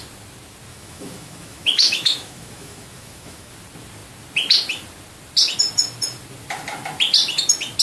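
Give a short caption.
European goldfinch singing: short, high chirps in quick clusters.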